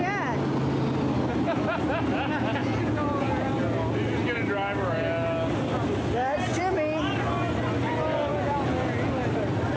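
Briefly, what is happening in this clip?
Modified race cars' engines running steadily as the field laps the track.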